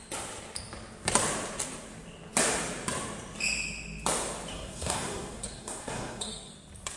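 Badminton rally: rackets striking the shuttlecock roughly once every second and a quarter, each sharp hit echoing in a large hall. Short high squeaks of shoes on the court floor come in between, one near the middle.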